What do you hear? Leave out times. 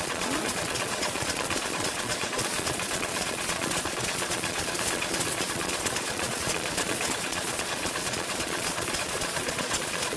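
Several vintage Japanese stationary kerosene engines running together, their firing and open-crank clatter merging into a steady, rapid stream of pops and clicks.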